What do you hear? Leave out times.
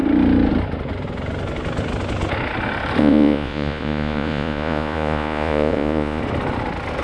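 Single-cylinder two-stroke engine of a KTM 300 EXC enduro motorcycle, revving up and down as it is ridden along a forest trail.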